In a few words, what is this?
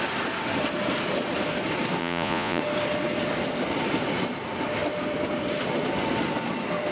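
train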